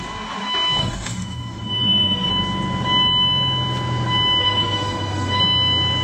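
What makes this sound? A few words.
truck engine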